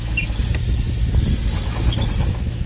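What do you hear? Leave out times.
Heavy diesel engine of earthmoving machinery running steadily under work.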